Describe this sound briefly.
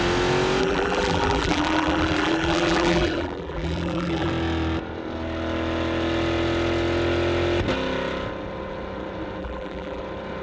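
C8 Corvette's 6.2-litre LT2 V8, breathing through Kooks long-tube headers and green cats, heard from inside the cabin under hard acceleration. The engine note climbs through the revs in two short pulls and one long one, each broken by a quick upshift.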